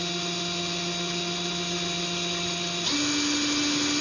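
Cordless drill running at high speed, a standard twist bit cutting through a copper plate under mild to moderate downforce: a steady motor whine. About three seconds in, the whine jumps higher and louder, and near the end its pitch starts to fall as the drill winds down.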